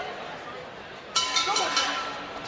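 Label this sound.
bell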